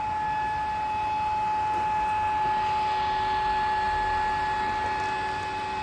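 Steady high-pitched electrical whine: one held tone with fainter steady tones above and below it, over a light even hiss.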